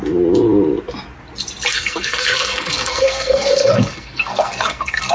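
Distilled water pouring from a large plastic jug into a glass pitcher: a splashing stream with a faint tone that rises as the pitcher fills. A brief low sound comes first, in the first second.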